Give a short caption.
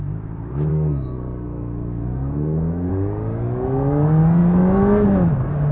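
Honda CBR600RR's inline-four engine under way at low revs.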